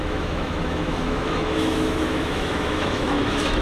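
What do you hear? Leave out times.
Doosan DX225LC excavator's diesel engine and hydraulics working under load, the hum drifting up and down in pitch as it digs, swings and dumps earth into a dump truck.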